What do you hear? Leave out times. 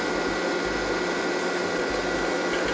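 Electric mixer running steadily with a faint high whine, whipping egg whites and sugar into meringue.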